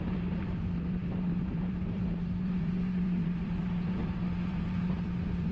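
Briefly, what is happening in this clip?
Suzuki V-Strom motorcycle engine running steadily under way, with wind rushing over the microphone.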